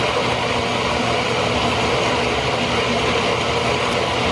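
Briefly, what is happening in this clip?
Personal blender running steadily, its motor blending a smoothie of kale and frozen mango.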